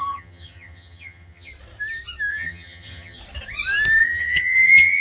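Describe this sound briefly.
Alexandrine parakeets calling.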